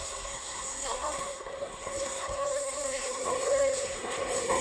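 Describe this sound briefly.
TCDD E 64000 Marmaray electric commuter train pulling into the platform, growing louder as it nears.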